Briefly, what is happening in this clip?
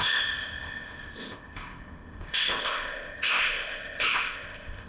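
A chain lock rattling and clanking against a steel-mesh gate as the gate is chained shut: a run of metallic rattles with several sharp clanks that ring briefly.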